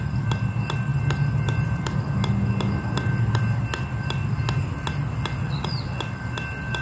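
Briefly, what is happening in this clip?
Golf ball bouncing again and again on the steel head of an 8-pound sledgehammer, a steady run of sharp clicks like clip-clop, over a low background rumble.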